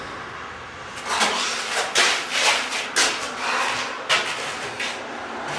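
A run of irregular scraping, rubbing and knocking noises, starting about a second in, after a short lull.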